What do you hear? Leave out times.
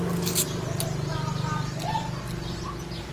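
Close-up eating sounds of cooked mud crab: chewing, and the shell being picked and cracked apart by hand, with several sharp clicks.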